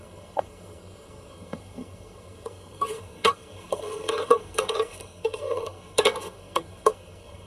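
A metal spoon stirring sliced onions frying in oil in an aluminium pot: from about two and a half seconds in, a run of sharp clicks and scrapes of the spoon against the pot over a light sizzle. A short metallic ring from the lifted pot lid fades right at the start.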